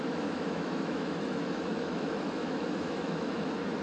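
Steady hum and hiss inside a Montreal Metro car standing at a station platform, at an even level throughout.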